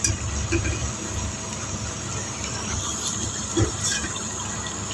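Hot oil sizzling steadily as spinach pakoras deep-fry in a kadai, with a few faint clicks.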